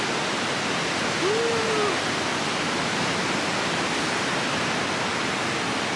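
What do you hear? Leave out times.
Whitewater rapids of the Niagara River rushing: a loud, steady, unbroken noise of churning water.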